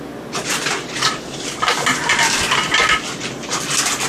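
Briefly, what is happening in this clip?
Rummaging through a pile of cables and gear: hard plastic and metal items clattering and rattling as they are moved about, in irregular clicks and knocks.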